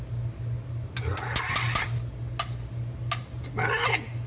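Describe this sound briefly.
Four-slot electric toaster running with a bagel in it.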